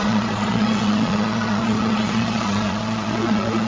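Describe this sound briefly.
A steady low machine hum with a constant drone, over a faint background haze.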